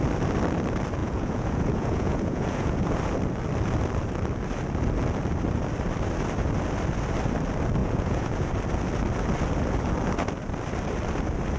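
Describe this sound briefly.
Wind rushing over the microphone of a camera on a moving motorcycle, with road and engine noise mixed in as a steady rumble.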